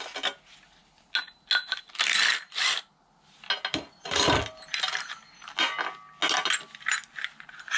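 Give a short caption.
Metal parts and tools clinking and knocking on a workbench: a long string of separate sharp knocks and clinks.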